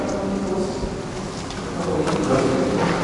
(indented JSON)
{
  "date": "2011-05-22 16:14:00",
  "description": "Dzerginsk, Nikolo-Ugreshsky Monastery, inside Nikolsky Cathedral",
  "latitude": "55.62",
  "longitude": "37.84",
  "altitude": "127",
  "timezone": "Europe/Moscow"
}